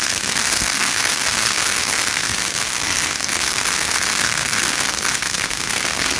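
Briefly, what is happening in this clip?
Novelty dog-shaped firework spraying sparks.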